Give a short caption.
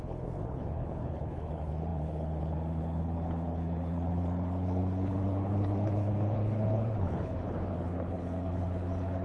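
Motorcycle engine pulling under steady acceleration, its note slowly rising.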